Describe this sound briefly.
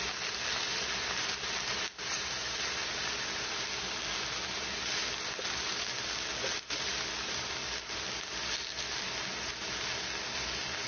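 Cabbage, carrots and mushrooms sizzling steadily in a hot stainless steel pan as they are stir-fried and turned with tongs, over a low steady hum.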